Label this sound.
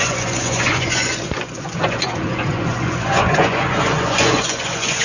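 backhoe loader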